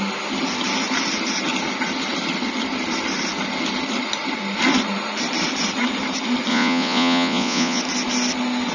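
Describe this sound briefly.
Home-built CoreXY 3D printer printing: its stepper motors whir and shift in pitch as the print head moves back and forth.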